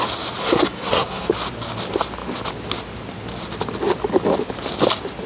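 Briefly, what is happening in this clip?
A slug rasping and chewing at a mushroom's gills.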